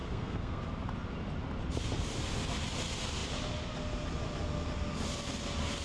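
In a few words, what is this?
hiss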